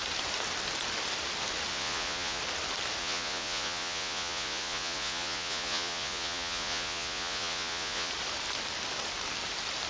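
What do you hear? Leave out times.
Steady rain falling on forest foliage: an even hiss dotted with many small drop ticks.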